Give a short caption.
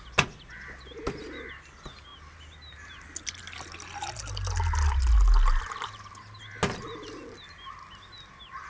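Small birds chirping steadily in the background, with a few sharp clicks and knocks.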